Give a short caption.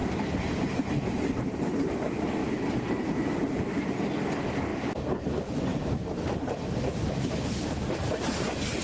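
Passenger train running along the line: steady, loud noise of the wheels on the rails and the moving carriage, heard from on board.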